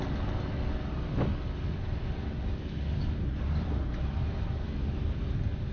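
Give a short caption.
Vehicle driving over a dirt and gravel track.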